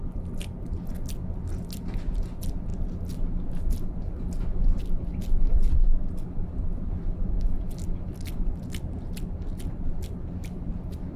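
Ground meat for kabab koobideh being squeezed and pressed by a wet hand along a flat metal skewer: a steady run of small, irregular wet smacks and clicks.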